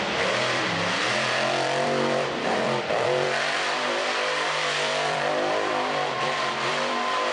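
Monster truck engine revving hard, its pitch rising and falling again and again as the truck spins donuts in the dirt.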